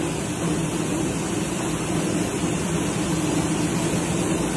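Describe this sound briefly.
Rice milling machinery running: a steady mechanical hum and whir, with grain sliding across a vibrating separator deck.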